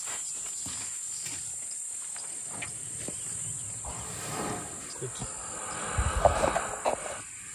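Steady high-pitched insect buzz runs through the whole sound. From about four and a half to seven and a half seconds in, a louder, close-up burst of low rumble, rustling and a few knocks rises over it and peaks near seven seconds, as an African elephant's trunk comes right up against the microphone.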